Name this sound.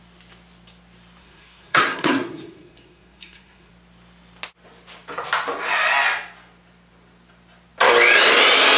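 miter saw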